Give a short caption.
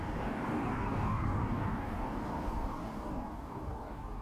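Street traffic: a steady road hum with a vehicle passing.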